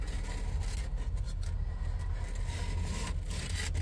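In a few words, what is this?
plastic fork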